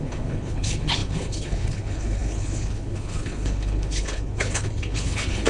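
Steady low hum inside a passenger train coach, with a few light knocks and clicks scattered through it.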